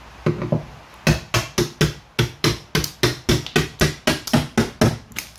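Hammering on the dishwasher being stripped: a steady run of sharp strikes on metal, about four a second, starting about a second in and stopping shortly before the end.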